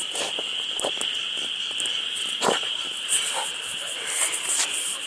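Steady high-pitched insect chirring, with scattered rustles and knocks from fingers handling the phone; the loudest knock comes about two and a half seconds in.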